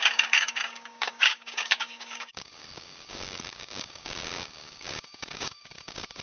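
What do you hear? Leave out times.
Hand-cleaning a Vernon lathe's lead screw and bed: irregular scrubbing and scraping at caked oil and dirt, with many small clicks and knocks of the tools against the metal.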